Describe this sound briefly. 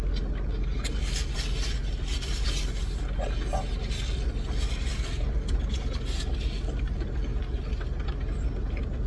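Steady low rumble inside a car cabin while two people chew sandwiches.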